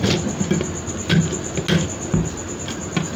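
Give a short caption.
Irregular light knocks and clicks of steel cookware being handled with a cloth: a pot lid and a metal tray. A faint steady high whine runs underneath.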